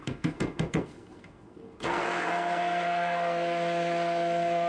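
Stick blender running in a stainless steel pot of cold process soap batter, a steady motor hum that starts about two seconds in and cuts off sharply just before the end. In the first second there are a few short knocks.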